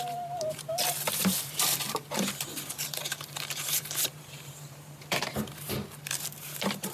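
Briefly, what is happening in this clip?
A tablet folio cover being unpacked by hand: its cardboard box and plastic packaging rustle and crinkle, with scattered sharp clicks and taps, over a low steady hum.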